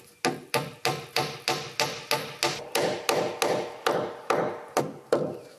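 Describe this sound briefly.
Scattered wooden knocks and rubbing as logs are handled.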